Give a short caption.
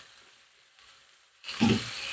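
Squid pieces sizzling in hot oil in a nonstick pan as they are stirred with a wooden spatula, with a few knocks and scrapes of the spatula on the pan.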